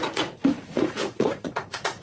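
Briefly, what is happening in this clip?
Hand work on a garden tractor's fuel system: scattered clicks, taps and clunks of tools, clamps and fittings being handled.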